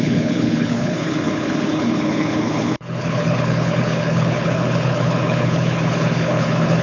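Tractor engine running steadily, heard from inside the cab, while a combine unloads corn into the grain wagon alongside. About two and a half seconds in, a cut switches to a deeper, steadier engine hum.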